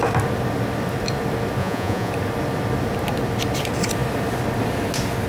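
A micropipette and plastic tubes being handled on a lab bench: a few small clicks and taps, about half a second in and again near the end, over a steady faint hum.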